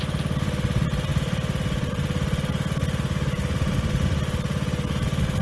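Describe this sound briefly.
Riding lawn mower's engine running steadily.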